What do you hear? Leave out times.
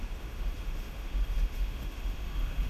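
Wind buffeting the microphone and tyre rumble from a GoPro mounted on a bicycle rolling along a paved country lane: a steady low rumble that rises and falls unevenly.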